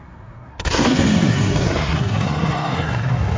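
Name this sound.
explosion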